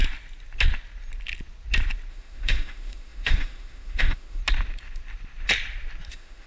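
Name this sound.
bow saw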